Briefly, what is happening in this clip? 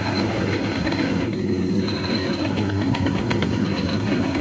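1942 South Bend 9-inch lathe running on its flat-belt countershaft drive while boring out a belt pulley: a steady electric-motor hum with a fast, even ticking rattle from the drive.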